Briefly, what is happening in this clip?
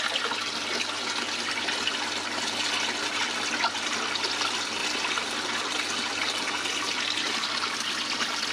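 Water running steadily in a thin sheet over a DIY miller table's flat deck and splashing at one side, with a low steady hum underneath.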